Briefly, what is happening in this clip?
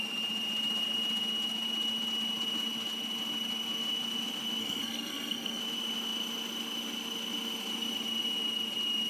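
Electric stand mixer's motor kneading pizza dough, running very loud with a steady high whine.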